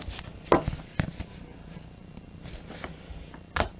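A trading card in a hard clear plastic holder being handled and set down on a table: a few sharp plastic clicks and taps, the loudest under a second in and another near the end.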